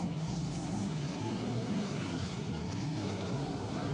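Several racing car engines running at once, revving up and down, their pitches rising and falling over one another.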